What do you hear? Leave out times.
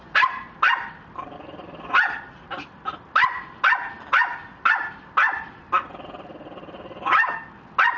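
Red-lored Amazon parrot mimicking a dog's bark.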